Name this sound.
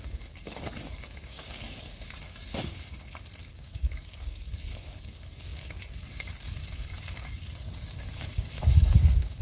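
wind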